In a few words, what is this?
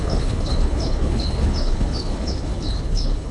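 bird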